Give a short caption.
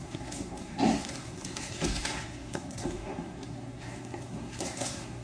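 A baby crawling on a rug: faint scuffing and rustling from hands and knees, with a few soft knocks.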